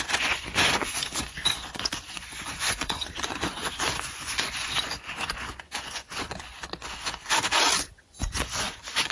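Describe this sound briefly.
Thin steel saw blades being slid out of a nylon sheath and set down on a blanket.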